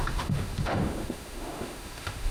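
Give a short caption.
Light plastic clicks and knocks of a D1S xenon headlight bulb being wiggled and pulled out of a Mercedes W204 headlight housing, with low rumbling handling noise from the hand working in the tight space.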